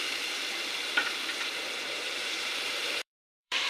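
Masala paste frying in oil in an aluminium pot, a steady sizzle, with one light click of the steel stirring spoon against the pot about a second in. The sound cuts out for half a second near the end, then the sizzling resumes.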